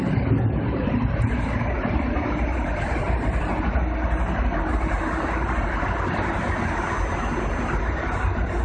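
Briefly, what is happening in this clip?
Commuter electric train pulling away and running off down the line: a steady rumble of wheels and running gear with a low hum underneath.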